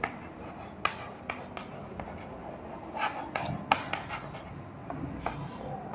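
Chalk writing on a blackboard: faint, irregular taps and short scrapes as the words are written.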